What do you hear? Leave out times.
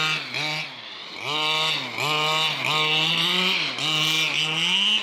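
Small two-stroke engine of a petrol-powered remote-control buggy, revved hard in short throttle bursts, its high buzzing pitch rising and falling again and again as the car accelerates and slows.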